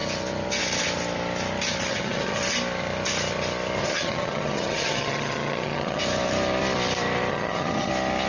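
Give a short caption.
Backpack brush cutter engine running at high speed, its pitch sagging and picking up again several times as the cutting head is swung through grass and weeds. Many sharp ticks mark the head striking stems and debris.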